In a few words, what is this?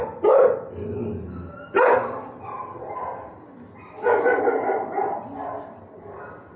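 dog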